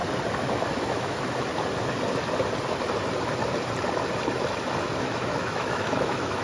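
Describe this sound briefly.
Mountain stream rushing over rocks, a steady wash of running water.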